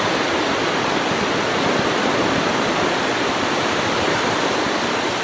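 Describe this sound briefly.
Ocean surf washing onto a sandy beach: a steady rush of noise that rises and falls gently with the waves.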